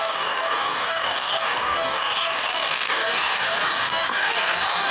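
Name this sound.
dental drill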